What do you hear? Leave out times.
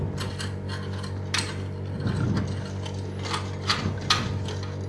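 Small clicks and scrapes of a threaded antenna connector being screwed by hand onto a PCIe Wi-Fi card's antenna port, over a steady low hum.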